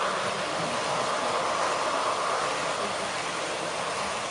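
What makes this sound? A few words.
model train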